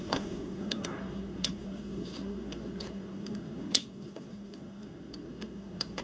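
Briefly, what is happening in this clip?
Small sharp clicks and taps, irregularly spaced, as the thin metal frame of a Garmin 55LM GPS's LCD screen is pressed and snapped back into place by hand, over a steady low hum.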